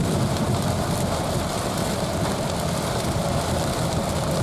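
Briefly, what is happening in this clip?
Heavy rain drumming on a moving car, with steady tyre and road noise heard from inside the cabin.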